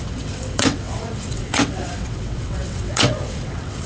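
Rigid plastic trading-card holders clacking against each other as they are shuffled through a stack: three short, sharp clicks about a second or so apart.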